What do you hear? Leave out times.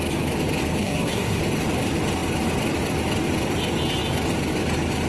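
Meter-gauge diesel locomotive engine running steadily as the locomotive moves slowly along the yard tracks.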